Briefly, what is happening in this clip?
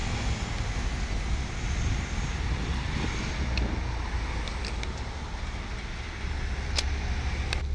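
Busy street traffic: a city transit bus driving off from an intersection while cars pass close by, a steady rumble of engines and tyres.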